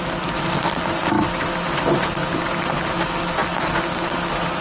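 Pencil scratching on paper in many short, quick strokes, with light ticks as the tip touches down.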